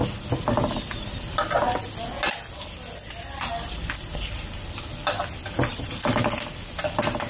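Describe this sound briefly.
Quail eggs sizzling in the round cups of an electric takoyaki-style pan, with a metal spoon clicking and scraping against the pan as the eggs are turned.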